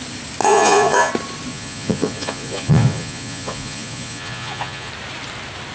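A stainless steel pet bowl clatters about half a second in, then a few light knocks and scrapes as wet cat food is spooned out of a plastic tub, followed by faint quiet.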